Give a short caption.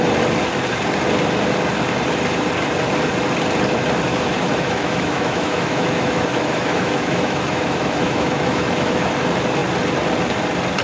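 Magimix food processor motor running steadily as it processes a dry, crumbly mixture of peanuts, dates and goji berries, worked longer so the mixture warms, releases its oils and binds.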